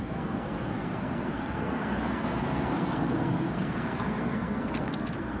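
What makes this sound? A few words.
road traffic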